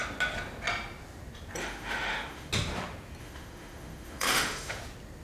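Kitchen utensils being handled on a counter: a few soft clinks and knocks of a spoon and bowls, with one sharper, louder clink about four and a half seconds in.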